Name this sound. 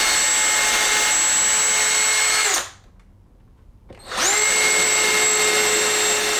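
cordless drill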